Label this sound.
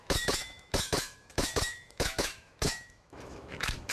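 airsoft pistol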